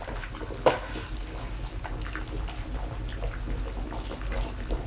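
Hands pressing and rolling moist canederli (bread-dumpling) mixture into a ball, soft wet squishing, while a pot of water bubbles on the hob over a steady low hum. One sharp knock about a second in.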